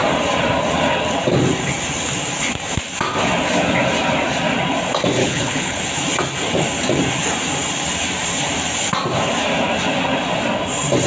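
Rice vermicelli and vegetables stir-frying in a wok: a steady sizzle and hiss, with metal utensils scraping and knocking against the wok every second or so.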